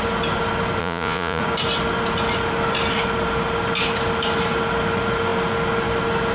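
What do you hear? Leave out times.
Metal spatula scraping and tapping against an aluminium wok while scrambling egg.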